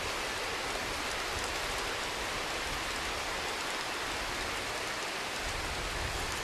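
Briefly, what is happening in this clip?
Steady rushing forest ambience: an even hiss with no distinct events.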